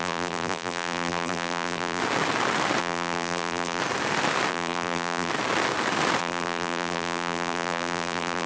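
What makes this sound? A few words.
rain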